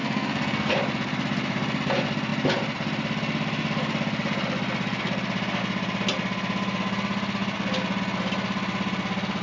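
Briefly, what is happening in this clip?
Portable band sawmill's engine idling steadily, not under load. A handful of sharp knocks and clunks come through it as the log is turned over and clamped on the mill bed.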